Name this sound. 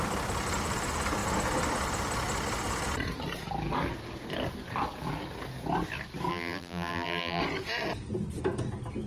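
pigs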